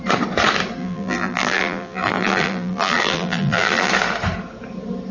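Fingers handling and turning a small cardboard box, the card scraping and crinkling in a series of short, faint scratches.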